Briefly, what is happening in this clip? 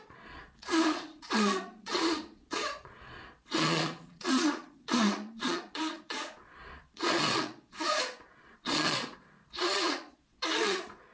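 A man blowing his nose into a paper tissue again and again.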